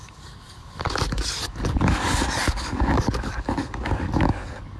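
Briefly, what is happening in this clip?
Hand digger chopping and scraping into soil, recovering a metal-detector target.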